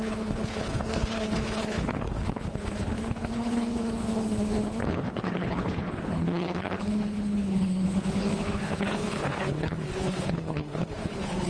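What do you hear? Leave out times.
Camera drone's electric motors and propellers whining steadily in flight, the pitch shifting as it manoeuvres.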